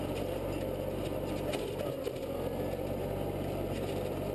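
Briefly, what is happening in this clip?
International tractor engine running steadily under load, driving a PTO rotary tiller that churns soil.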